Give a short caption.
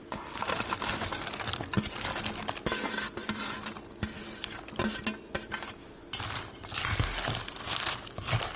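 Kitchen work.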